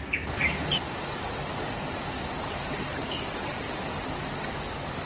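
Steady hiss of running water, with a few short bird chirps about half a second in and one more a few seconds later.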